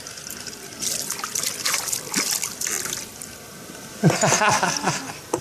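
A small hooked fish splashing and the water trickling and dripping as it is drawn up out of a calm lake on a float rod. About four seconds in comes a short, louder burst of voice.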